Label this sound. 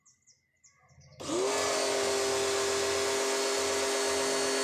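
pressure washer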